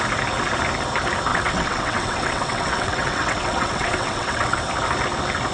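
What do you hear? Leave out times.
Curry sauce simmering steadily in a frying pan, a continuous fine bubbling as it reduces down.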